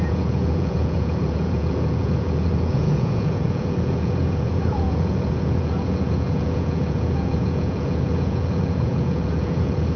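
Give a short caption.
Cummins ISC inline-six diesel engine of a 1999 Nova Bus RTS transit bus running steadily, heard from aboard the bus, with a low engine hum and a steady whine over road and traffic noise.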